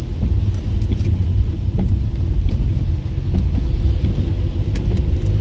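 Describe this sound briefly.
Steady low rumble of a car being driven.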